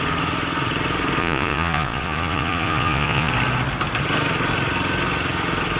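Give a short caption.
Honda CB750's inline-four engine running as the motorcycle rides along a rough concrete forest road, its note dipping and rising a few times with the throttle.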